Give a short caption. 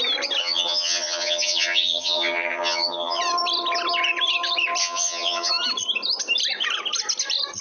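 Oriental magpie-robin (kacer) singing: a rapid, varied stream of loud whistles and chattering notes. It starts with a few separate phrases and a short pause.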